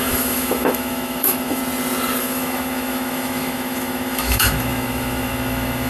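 Low electrical mains hum from the Admiral record changer's motor being energised at low voltage through a variac, with a few light clicks. About four and a half seconds in, just after a click, the hum shifts to a lower, fuller pitch.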